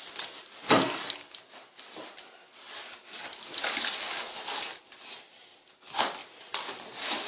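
A knife slicing through packing tape on a cardboard box, with scraping and rustling of the tape and cardboard, and a sharp knock or rip about a second in and again about six seconds in as the box is handled.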